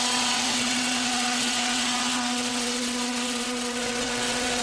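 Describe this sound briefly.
Model pulsejet engine running flat out, giving a very loud, steady buzz that holds one pitch throughout.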